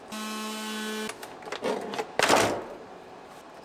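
Cell pack of a Lossigy 12V 100Ah LiFePO4 battery being pulled out of its plastic case: a steady squeak for about a second, then scraping and rustling as it slides free.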